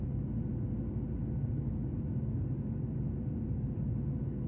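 Airliner cabin noise heard from inside the cabin during descent: a loud, steady rumble of the jet engines and airflow, with a faint steady whine above it.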